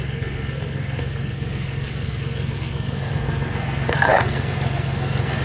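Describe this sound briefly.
John Deere tractor engine idling steadily.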